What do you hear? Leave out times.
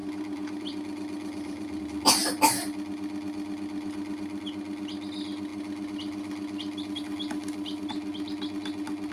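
Baby chicks peeping, a scatter of short high peeps over a steady low hum.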